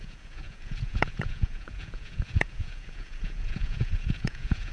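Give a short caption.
Wind buffeting the GoPro microphone as a Specialized Enduro mountain bike descends at speed.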